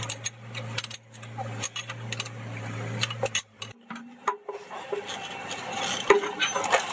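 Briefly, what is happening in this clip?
Hand tools on the steel nuts and bolts of a Boxford lathe's motor drive unit: a spanner and a socket ratchet clinking and clicking in quick runs as the mounting bolts are undone.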